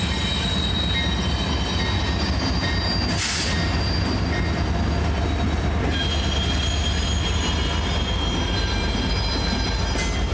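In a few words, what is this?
freight train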